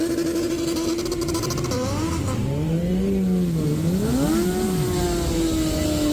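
Sport motorcycle engine held at high revs for a burnout. It gives a steady high note, then for a few seconds the revs drop and rise again, then it is held high again with the pitch slowly sagging near the end.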